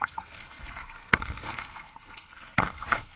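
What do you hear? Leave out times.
Choppy waves slapping and splashing against the hull of a small plastic kayak, with spray hitting the bow-mounted camera.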